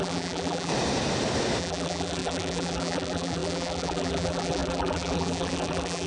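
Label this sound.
ocean surf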